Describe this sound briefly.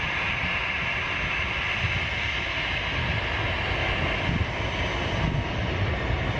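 Airbus A320's twin jet engines running at low power as the airliner taxis close by: a steady high whine over a low rumble.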